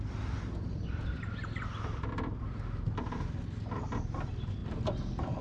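Steady low rumble of a small aluminium dinghy's outboard motor, with birds chirping and a few sharp knocks and clicks.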